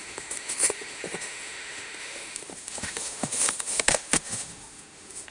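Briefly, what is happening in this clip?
Cardboard carton being handled.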